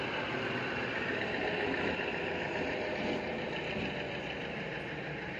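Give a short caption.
The last car of a departing MEMU local train passing close by, with a steady, heavy running noise of machinery and wheels on rail.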